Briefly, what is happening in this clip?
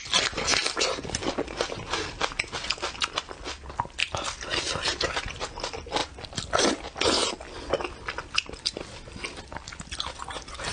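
Close-up eating sounds of a braised sheep's head in chili sauce being pulled apart by hand and chewed.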